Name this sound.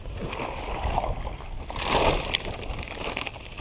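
handling noise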